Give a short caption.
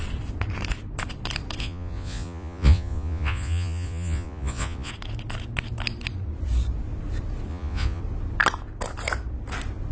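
Clicks, taps and scrapes of a small cosmetics jar being opened and handled, and a plastic spatula scraping loose glitter pigment out of it, over a low steady hum.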